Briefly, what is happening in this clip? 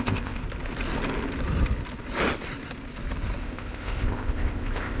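Wind buffeting a helmet-mounted action camera while a downhill mountain bike rolls down a rough dirt trail, with steady tyre noise and frequent clatter and knocks from the bike over roots and rocks.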